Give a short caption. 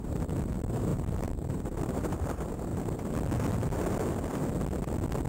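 Loud, steady rumble of wind buffeting the microphone of a camera mounted on a mountain bike as it rides over snow, mixed with the bike's rolling vibration.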